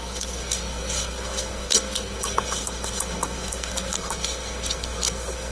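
Light, scattered clicks and ticks of metal tweezers and long fingernails picking at a plastic sheet of nail stickers, with one sharper click about two seconds in, over a faint steady low hum.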